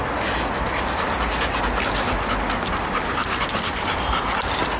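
Labrador retriever panting over a steady low background rumble.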